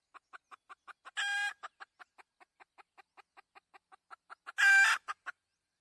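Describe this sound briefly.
A red junglefowl hen calling.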